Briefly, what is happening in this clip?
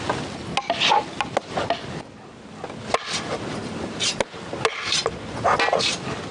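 Kitchen knives chopping down onto wooden cutting boards as the crusts are trimmed off slices of bread: an irregular run of sharp knocks, with some bleat-like calls in between.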